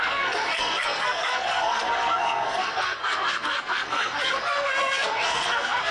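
High-pitched snickering laughter, a rapid string of short rising-and-falling giggles, cutting off abruptly near the end.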